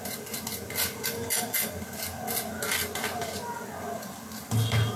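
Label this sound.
food preparation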